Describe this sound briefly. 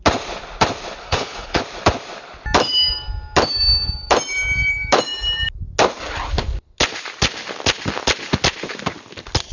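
Pistol shots with hits ringing on steel targets, in short edited strings.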